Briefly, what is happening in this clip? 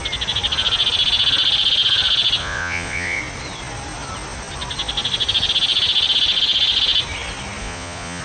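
Common iora (Aegithina tiphia) singing.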